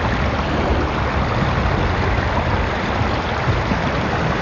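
Steady rush of creek water running over rocks.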